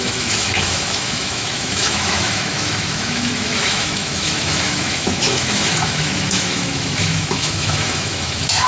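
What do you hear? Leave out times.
Pork belly frying in its own rendered fat in a wide metal wok, the adobo sauce cooked down: a steady sizzle while a metal spatula stirs and scrapes the pan.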